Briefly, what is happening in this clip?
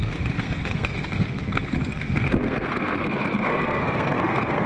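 Thunderstorm wind and heavy rain beating on the tent fabric in a loud, continuous rush.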